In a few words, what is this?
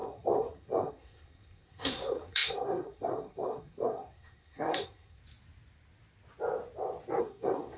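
lantern pump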